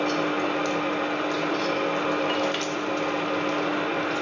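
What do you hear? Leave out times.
Electric meat grinder running steadily with a constant motor hum, forcing meat through its cutting plate.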